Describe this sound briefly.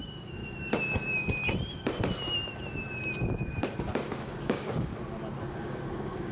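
Aerial fireworks launching and bursting.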